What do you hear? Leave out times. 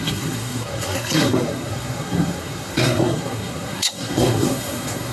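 Hammer striking metal.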